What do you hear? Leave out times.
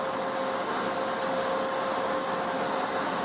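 Cooling fans of a 2 kW LDMOS FM broadcast amplifier running: a steady rush of air with a faint steady whine.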